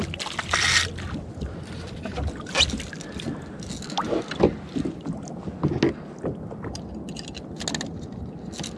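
A small fish splashing at the water's surface beside a kayak as it is lifted out on the line, then scattered short knocks and clicks from handling the fish and lure against the hull, over the lap of water.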